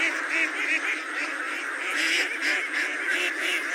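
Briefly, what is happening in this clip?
Massed calling of a huge flock of domestic ducks, a continuous dense chorus of quacks from thousands of birds.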